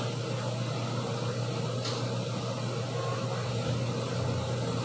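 Steady low mechanical hum over a background hiss, with a single sharp click about two seconds in.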